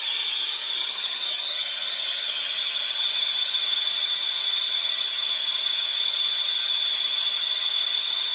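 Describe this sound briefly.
Turbo torch burning steadily, a loud hiss with a high, steady whistle in it, as its flame heats copper pipe joints for soldering.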